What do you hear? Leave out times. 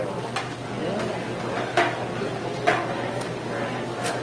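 Background chatter of people in a taproom, with several sharp knocks and clinks spread through it as a plastic cup and a small beer glass are handled and set down on the bar counter.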